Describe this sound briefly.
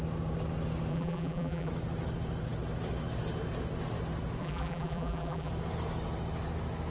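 Semi truck's diesel engine running steadily on the highway, heard from inside the cab.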